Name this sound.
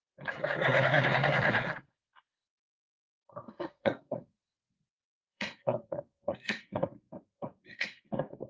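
sewing machine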